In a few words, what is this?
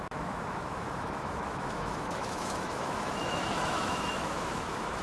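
traffic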